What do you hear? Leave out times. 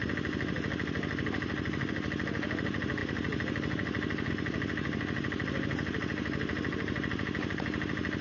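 Steady drone of an engine running at an even idle, with a few sharp cracks standing out above it.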